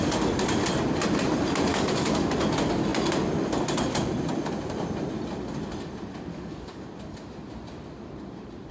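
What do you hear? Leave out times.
R46 subway train passing through the station on the elevated line, its steel wheels clicking rhythmically over the rail joints.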